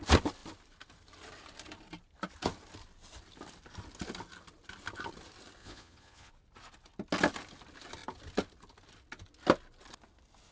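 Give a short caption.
Dry leaves crunching underfoot and dry branches and logs being handled and stacked on a woodpile, with several sharp wooden knocks.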